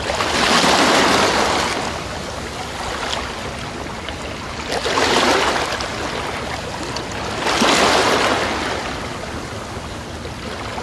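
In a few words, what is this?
sea waves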